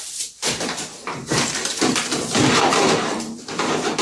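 Plastic tool carrying case being handled on a workbench, with a run of rustles and hollow knocks as the case and its lid are moved, loudest about three seconds in.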